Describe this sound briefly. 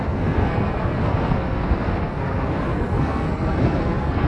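Wind buffeting the microphone on the open-air top deck of a descending cable car: a steady, heavy rushing noise, strongest in the low range.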